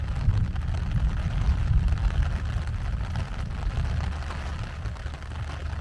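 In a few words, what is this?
rain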